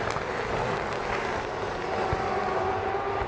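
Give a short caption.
V8 Supercar race cars' V8 engines running hard past the listener, their pitch falling as they go by.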